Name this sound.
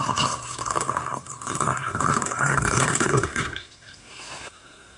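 pouring water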